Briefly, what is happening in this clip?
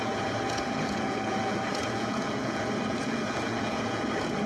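Electric motor and gear drive of a garden-scale model streetcar running, heard from on board: a steady mechanical whine with light clicking.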